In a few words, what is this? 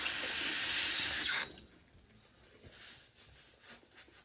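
water tap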